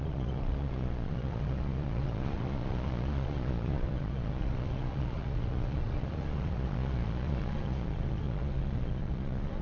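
Steady engine hum and road noise heard inside a moving city bus.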